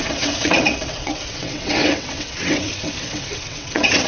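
A spoon stirring and scraping frying rice in an aluminium pressure cooker, with faint sizzling under it. There are a few irregular scrapes and clinks, the sharpest just under a second in and again about four seconds in.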